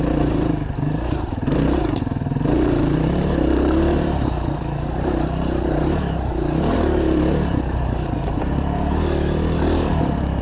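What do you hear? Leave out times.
Honda 230 dirt bike's single-cylinder four-stroke engine running at speed on a dirt trail, revving up and down with the throttle. A few knocks and rattles come from the bike over the bumps.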